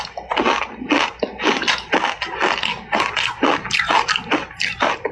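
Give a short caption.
Ice coated in matcha powder being bitten and chewed close up.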